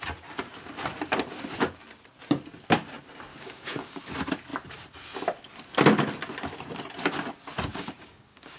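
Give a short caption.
Rummaging through cardboard boxes and paper mailing envelopes: irregular rustling and crinkling of paper and cardboard, with scattered knocks and light clinks as the packages are shifted and set down.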